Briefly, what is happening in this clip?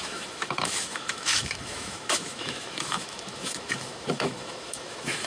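Air filter housing lid and its clips on a Citroen C15 engine being handled and pressed into place by hand, giving scattered clicks and knocks.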